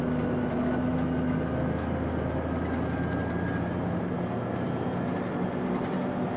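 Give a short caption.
A vehicle's engine or motor running steadily with a low hum.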